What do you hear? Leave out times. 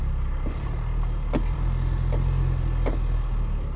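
Ford Bronco engine running low and steady as the truck crawls in four-wheel-drive low range, with a dozen or so sharp clicks and knocks scattered through it as the tyres roll over rocks and gravel.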